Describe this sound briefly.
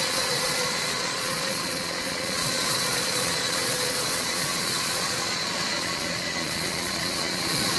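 Large vertical band saw running steadily with a high hiss as a log on the sliding carriage is fed through the blade.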